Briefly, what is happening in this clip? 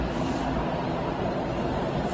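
Bombardier T1 subway train pulling out of the station.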